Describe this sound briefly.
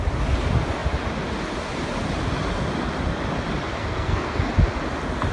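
Wind gusting on the microphone.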